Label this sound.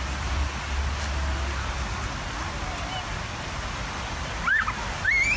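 outdoor ambience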